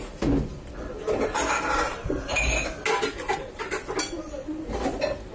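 A metal fork clinking and scraping against a metal baking tray and a plate while roast meat is served, in irregular short clinks.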